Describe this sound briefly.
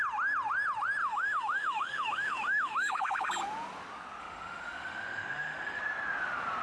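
Siren of a 2014 Mercedes-Benz Sprinter emergency ambulance under blue lights. It opens with a very fast warble, changes to a slow rising-and-falling wail.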